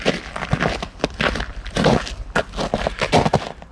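Irregular rustling and crackling handling noise, many short clicks and scrapes close to the microphone, from clothing and gear being moved.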